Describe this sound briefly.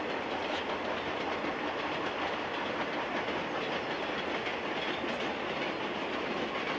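Container train's freight cars rolling steadily past, with the continuous sound of steel wheels running on the rails.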